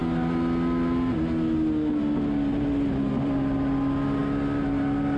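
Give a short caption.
Yamaha FZ09 three-cylinder motorcycle engine in a race car, running at high revs under hard acceleration, heard from inside the cockpit.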